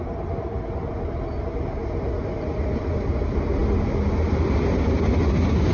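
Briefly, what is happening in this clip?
A Class 165 Turbo diesel multiple unit runs in along the platform.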